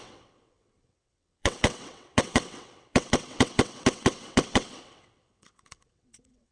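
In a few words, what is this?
gunshots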